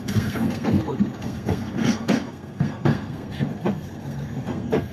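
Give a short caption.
Passenger train running over points and rail joints, heard from the rear coach: a steady low rumble with irregular wheel clatter and knocks.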